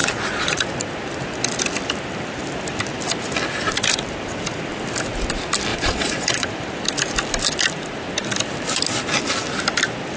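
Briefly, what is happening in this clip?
A knife slicing raw black bear meat and fat on a wooden plank, the blade clicking and tapping against the wood in many quick, irregular strokes.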